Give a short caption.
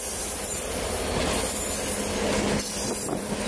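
Freight train of boxcars rolling past, wheels running over the rails, over a steady low hum from the diesel locomotive. Faint brief wheel squeals come now and then.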